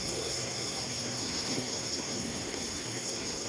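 Crickets chirping in a steady, high-pitched night chorus.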